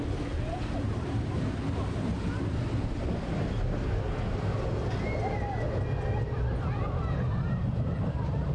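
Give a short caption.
Steady low rumble of the tower ride running with the rider aboard, with faint voices in the background.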